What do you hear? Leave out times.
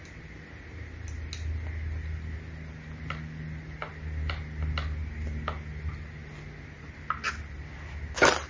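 Saw chain being fitted by hand onto the guide bar of an electric pole saw: irregular light metallic clicks and clinks as the chain links and bar are handled, a few of them louder.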